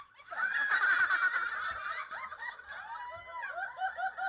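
People laughing loudly, several voices overlapping, with a run of short repeated ha-ha-ha laughs near the end.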